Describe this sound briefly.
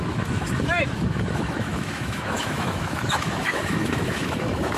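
Wind buffeting the microphone over sea water splashing and sloshing against the side of an inflatable boat.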